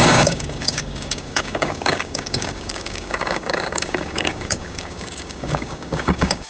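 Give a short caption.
Drill press boring through stacked 3/8-inch mild-steel plates, first with a twist bit and later with a step bit.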